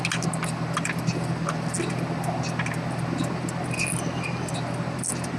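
Small, irregular clicks and light taps of watchmaker's tools handling the parts of a fusee pocket watch, over a steady low hum.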